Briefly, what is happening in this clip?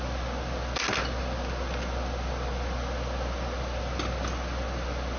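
Small metal parts of a blower fan motor being handled and worked loose by hand.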